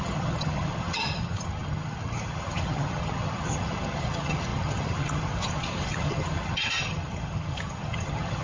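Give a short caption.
Eating sounds: a spoon and fork clicking against plates, and a few short slurps of khanom jeen rice noodles in coconut curry.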